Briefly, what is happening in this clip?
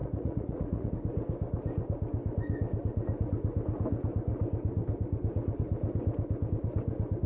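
Motorcycle engine running steadily with an even, rapid pulsing putter.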